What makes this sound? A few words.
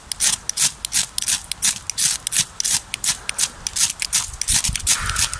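ferro rod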